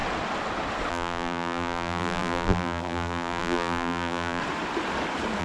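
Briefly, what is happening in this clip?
River water rushing steadily.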